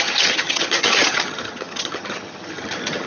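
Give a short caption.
Clear plastic bags crinkling irregularly as small model-kit parts and a photo-etched brass fret are handled and slid back into them.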